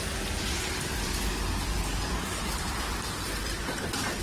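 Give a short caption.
Heavy rain falling steadily on the street.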